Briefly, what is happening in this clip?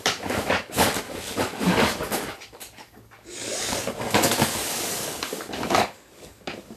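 Packaged grocery items being handled and sorted: crinkling plastic wrappers and light knocks of packages on a surface, in irregular small clicks and rustles.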